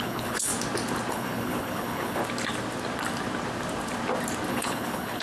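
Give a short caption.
Close-up eating sounds: chewing and biting crispy naan bread with mozzarella and tomato sauce, with irregular crunches and wet mouth clicks.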